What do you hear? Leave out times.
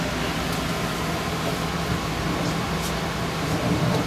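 Steady hum of an RV's air conditioner running, with a low drone under an even whir, and a few faint clicks.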